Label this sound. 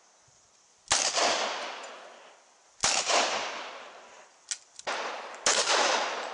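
handgun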